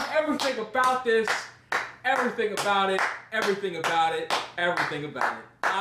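Hands clapping repeatedly at a fairly even beat, about two or three claps a second, over a man's loud wordless vocalizing.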